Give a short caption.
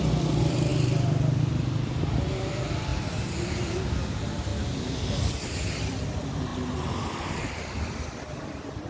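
Motor vehicle traffic running steadily: a low rumble with engine tones that drift up and down.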